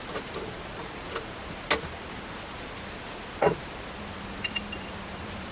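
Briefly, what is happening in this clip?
Scattered light clicks and knocks from hands handling a wooden bowl and a stopped wood lathe.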